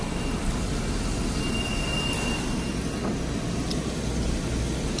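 Steady engine and road rumble of a car, heard from inside the cabin while it is driving.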